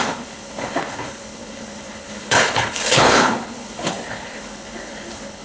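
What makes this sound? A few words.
vegetable chopper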